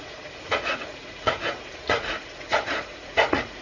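Kitchen knife cutting cooked beef lung into small cubes on a wooden cutting board: about six separate strokes of the blade against the board, spaced a little under a second apart.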